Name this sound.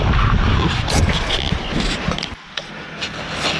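wind noise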